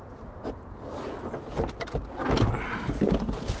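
Third-row seat of a Toyota Sienna minivan being folded down by hand: a few latch clicks about halfway through, then soft thumps and rustling as the seat moves.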